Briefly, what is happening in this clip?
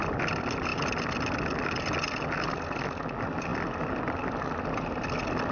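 Blokart land yacht rolling at speed over rough asphalt: a steady rumble from its small wheels and frame, mixed with wind rushing past the camera mounted on it.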